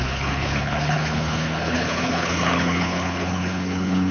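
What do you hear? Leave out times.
Pickup truck engines pulling away.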